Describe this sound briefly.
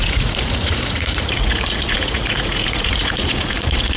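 Beef cutlets sizzling and crackling in hot oil in a frying pan.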